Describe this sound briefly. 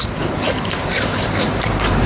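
Crisp bites and chewing on a raw green vegetable pod, a run of sharp, irregular crunches.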